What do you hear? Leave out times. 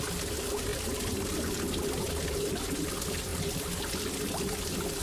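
Aquarium water trickling and splashing steadily, with many small faint ticks.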